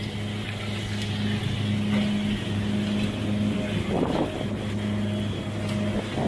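Houseboat's inboard engine running with a steady low hum as the boat cruises, with two brief louder sounds about four seconds in and near the end.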